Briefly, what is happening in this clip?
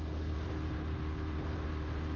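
Outboard motor running at speed, driving an inflatable boat through the water, with water rushing past the hull and wind on the microphone.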